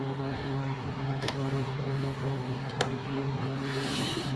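Steady low hum of a quiet shop, with two faint clicks and a short rustle near the end, as hands work at wiring and a lock washer in an engine bay.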